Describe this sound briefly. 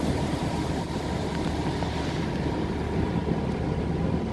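Automatic car wash running, heard from inside the pickup's cab.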